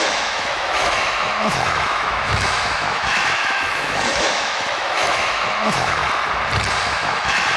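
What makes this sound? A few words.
footsteps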